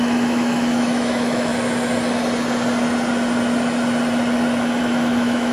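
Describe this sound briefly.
Chicago Electric heat gun running from a cold start: its blower motor gives a steady, loud hum over rushing air.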